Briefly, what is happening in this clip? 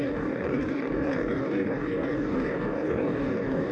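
Steady wind rush and road noise on the microphone of a camera riding on a moving bicycle, with traffic around it.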